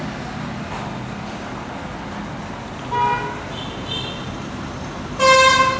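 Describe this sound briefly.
Vehicle horns honking.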